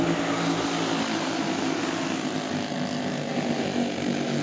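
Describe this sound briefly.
Several small single-cylinder flathead kart engines at racing speed, a steady buzzing drone of overlapping engine notes.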